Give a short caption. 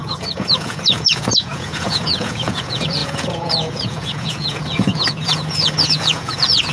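A brood of day-old Brahma, bantam Cochin, Sultan and İspenç chicks peeping nonstop.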